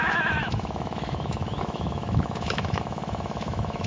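A goat bleats once right at the start, a short wavering call. Under it a small engine runs steadily with a low rumble.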